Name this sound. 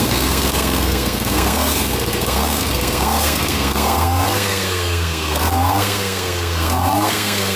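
brush cutter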